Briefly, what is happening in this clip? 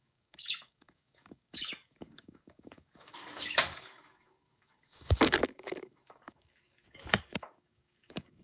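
Pet budgerigars and a cockatiel at a vegetable dish: scattered clicks and rustles of pecking and shuffling.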